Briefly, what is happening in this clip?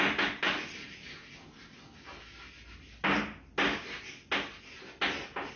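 Chalk tapping and scraping on a blackboard as an equation is written: a series of irregular sharp taps and short scratchy strokes.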